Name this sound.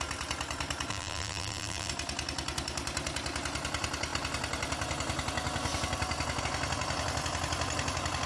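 tractor engine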